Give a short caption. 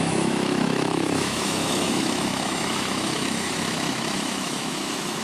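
Airbus H145 helicopter settling onto the pad.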